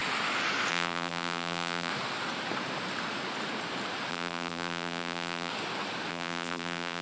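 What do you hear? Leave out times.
Steady rush of a flood-swollen river, slowly fading.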